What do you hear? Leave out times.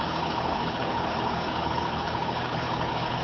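Converted Molins Mk8 cigarette-making machine running steadily as it cuts off rods and throws them into a tray: an even mechanical clatter with a steady high whine over it.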